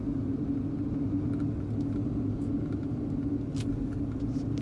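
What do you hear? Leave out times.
Car running at low speed, heard from inside the cabin.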